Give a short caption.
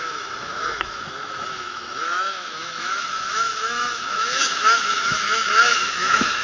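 Snowmobile engines running and revving up and down as sleds climb a powder slope.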